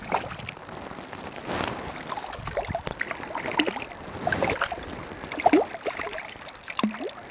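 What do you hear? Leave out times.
A hooked half-pound wild brown trout splashing and thrashing in shallow water as it is drawn in to the bank and taken by hand, in irregular short splashes.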